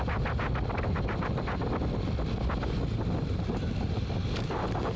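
Wind buffeting the microphone over a steady low rumble from a vehicle in motion on a road, with a quick run of faint regular ticks in the first two seconds.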